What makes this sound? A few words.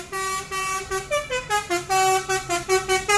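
bus horn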